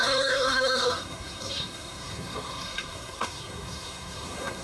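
The end of a rooster's crow: one long held call that breaks off about a second in. Then a faint background with a few light clicks.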